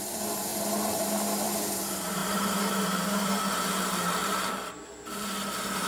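Wood lathe running with a steady hum while a turning tool cuts into the spinning wooden spindle, a continuous scraping of the tool on the wood. The sound drops away briefly about four and a half seconds in, then resumes.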